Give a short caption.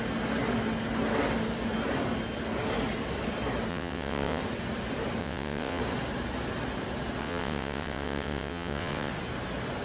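Paper straw production machinery running.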